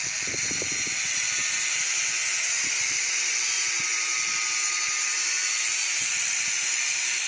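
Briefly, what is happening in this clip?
Handheld electric angle grinder switched on and running with a steady high whine while cutting steel fencing rods.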